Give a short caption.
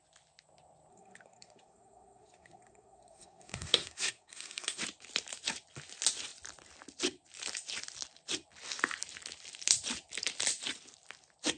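Hands squeezing and pressing a large mass of glossy slime: sticky crackling and popping in dense clusters of quick clicks as air pockets in it burst.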